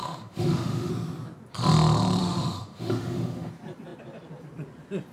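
A man imitating loud snoring into a microphone: three long snores, one after another about a second apart, trailing off after about three and a half seconds.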